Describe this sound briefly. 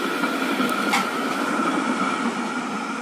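A PCC streetcar rolls past close by and pulls away.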